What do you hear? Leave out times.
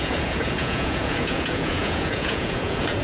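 Long freight train of hopper wagons rolling past.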